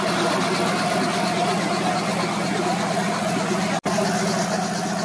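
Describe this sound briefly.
Light aircraft's piston engine running steadily.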